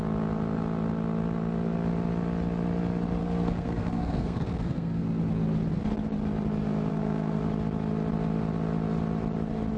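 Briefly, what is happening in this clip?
Kawasaki Ninja 250 carburetted parallel-twin engine running under way at a steady cruise, with rushing wind noise.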